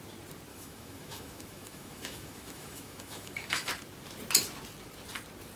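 A fine steel crochet hook and cotton thread working chain stitches: a few faint clicks and scratches, the clearest about three and four seconds in.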